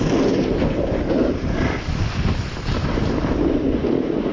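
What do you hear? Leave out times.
Wind buffeting the microphone of a skier moving downhill, mixed with skis scraping over packed snow.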